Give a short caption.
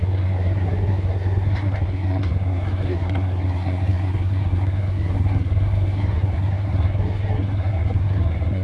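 Polaris Ranger XP 900 UTV's twin-cylinder engine running at a steady speed, a constant low drone that neither rises nor falls.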